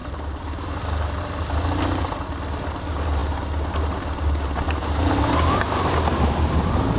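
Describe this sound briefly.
BMW R1150GS motorcycle engine being started.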